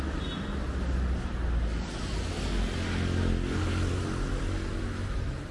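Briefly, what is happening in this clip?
Road traffic on a city street: cars driving past over a steady low rumble.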